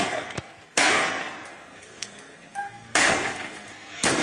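Four loud bangs of simulated gunfire, each with a short echoing tail: two about a second apart, a pause of about two seconds, then two more about a second apart.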